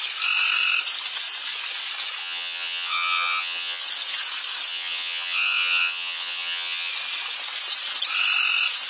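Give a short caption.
A loud chorus of many frogs calling around a pond, a dense steady high-pitched din.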